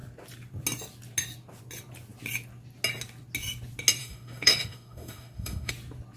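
Cutlery clinking and scraping against a glass plate while eating: a dozen or so sharp clinks with a short ring, scattered irregularly, the loudest about three and a half and four and a half seconds in.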